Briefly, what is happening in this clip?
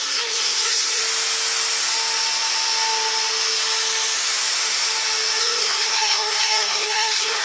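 Makita plunge router running steadily at full speed with a high, even whine as its bit cuts a groove along a wooden workpiece.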